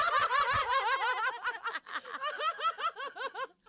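Women laughing loudly in quick, repeated high-pitched ha-ha bursts, in two runs with a brief break about halfway. The laughter dies away just before the end.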